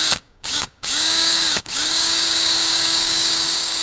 DeWalt Drill 1
Sample of a DeWalt handheld power drill.